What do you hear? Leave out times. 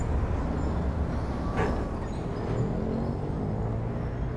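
City street traffic heard while riding a bicycle.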